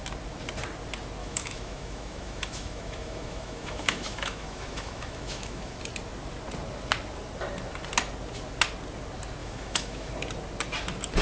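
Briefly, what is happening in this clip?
Sparse, irregular light clicks and taps of a screwdriver, small screws and plastic parts being handled on a partly disassembled ThinkPad T500 laptop.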